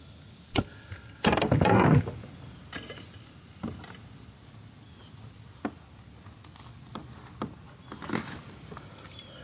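A sharp click, then a second-long flurry of knocks and thumps as a bass, wrapped in weeds, is landed and thrashes against the kayak. Scattered light knocks and clicks follow as it is handled.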